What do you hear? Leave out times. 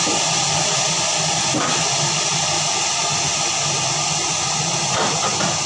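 Electric kettle heating water.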